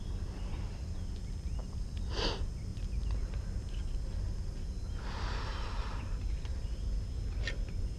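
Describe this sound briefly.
Outdoor creek-bank ambience picked up by an action camera.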